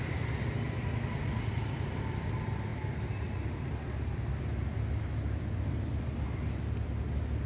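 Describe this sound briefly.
City street traffic.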